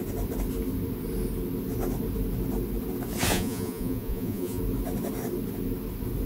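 Steel fine nib of a vintage Inoxcrom fountain pen scratching faintly across lined notebook paper as words are written by hand, with one light tick about three and a half seconds in.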